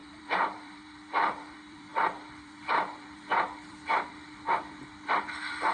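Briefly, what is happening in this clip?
Steam-locomotive exhaust beats from the Locoman Stanier 8F sound project on a Zimo DCC decoder, played through a small speaker in an OO-gauge Hornby Stanier 8F's tender.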